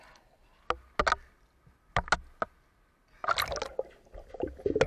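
Underwater handling of a speargun and a speared fish: sharp clicks and knocks, then about three and a half seconds in a gush of air bubbles followed by a run of quicker knocking and clicking.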